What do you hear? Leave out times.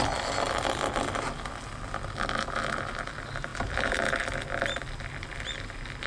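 Hot water poured from a metal camping pot into a metal mug and bowl in a few stretches, with sharp clinks of metal cookware and utensils in between. A steady low hum runs underneath.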